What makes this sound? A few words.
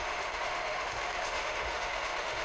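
sewing machine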